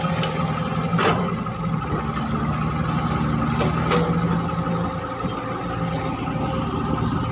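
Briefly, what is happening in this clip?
Diesel engine of a Cat hydraulic excavator running steadily under load while digging soil, with a steady whine over the engine. A few sharp knocks and clanks sound from the bucket and soil.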